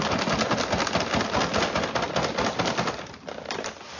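Potting soil poured from a plastic bag, pattering and rattling densely into a clear plastic tote onto a layer of white granules, with the bag crinkling. The pour thins out about three and a half seconds in.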